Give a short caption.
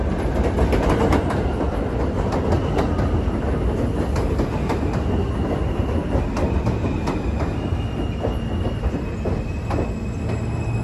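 A New York City subway train comes into an elevated station and passes close by.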